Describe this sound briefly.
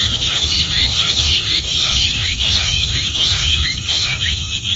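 Jungle bush quail call played back, most likely from the small speaker on the mound.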